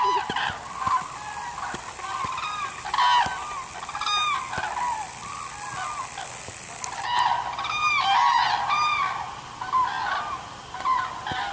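Flock of common cranes calling as they leave their roost and fly over: many overlapping rolling calls, one over another, swelling loudest a little past the middle.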